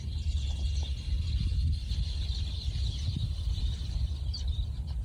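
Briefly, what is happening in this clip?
A flock of small shorebirds giving a constant, thin, high chatter of calls, over a steady low rumble.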